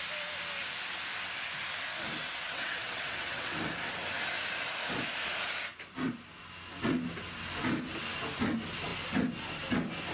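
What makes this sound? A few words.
steam locomotive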